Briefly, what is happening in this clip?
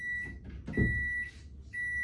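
Microwave oven finishing its cycle.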